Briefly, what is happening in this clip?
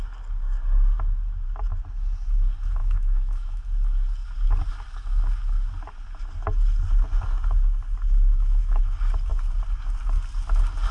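Wind rumbling on an action camera's microphone.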